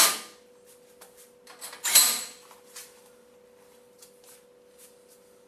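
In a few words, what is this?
cordless drill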